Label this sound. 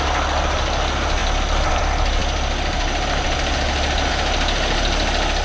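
truck engine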